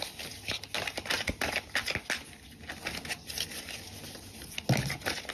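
A deck of tarot cards being shuffled by hand: a run of quick papery card flicks and slaps that thin out after about two and a half seconds, with a short, louder low sound about five seconds in.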